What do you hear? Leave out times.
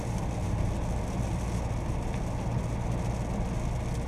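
Inside the cabin of a Fiat Toro 2.0 diesel pickup on the move: steady low engine hum from the automatic diesel under way, over tyre hiss on a wet road.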